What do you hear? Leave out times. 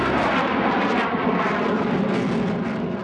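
Jet fighter passing overhead.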